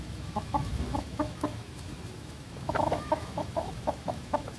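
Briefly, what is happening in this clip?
Roosters clucking in several bursts.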